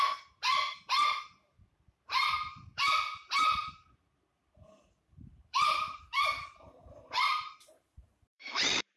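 Labrador retriever puppy barking in high-pitched yapping barks, about a dozen in quick clusters of two to four, with a pause of over a second about halfway through.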